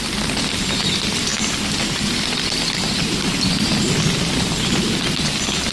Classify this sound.
Soundscapes > Nature